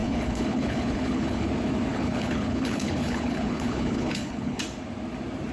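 Thin plastic packaging bag crinkling and rustling as a replacement fridge thermistor and its wire are pulled out of it, with scattered sharp clicks, the sharpest about four and a half seconds in, over a steady low hum.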